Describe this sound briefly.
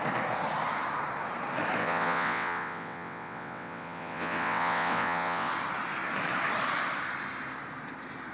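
Highway traffic passing close by.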